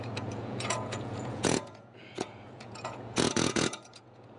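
Sharp metal clanks and clicks of hand tools as the engine's cooling fan is fitted back on: one loud clank just before one and a half seconds in, then a quick run of four or five clanks about a second and a half later. A steady low hum runs under the first part and cuts off just before one and a half seconds in.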